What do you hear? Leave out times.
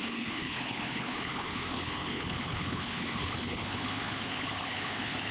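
Self-loading concrete mixer truck working.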